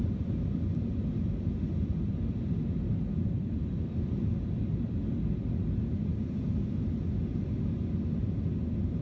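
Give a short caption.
Airbus A320 in flight, heard from inside the passenger cabin: a steady, unbroken low rumble of engine and airflow noise.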